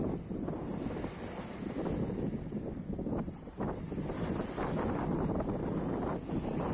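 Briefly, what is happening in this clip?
Small sea waves washing in and breaking over low shoreline rocks in repeated irregular surges, with wind buffeting the microphone.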